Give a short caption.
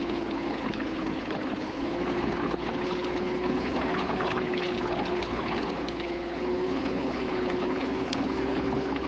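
Case 1650M crawler dozer's diesel engine working under load.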